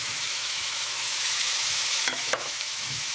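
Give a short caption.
Grated green mango sizzling in hot vegetable oil in a large metal pot, stirred and turned with a metal spoon, which scrapes and clicks against the pot now and then over a steady frying hiss.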